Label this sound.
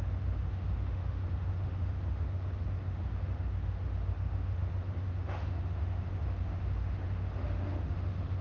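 truck engine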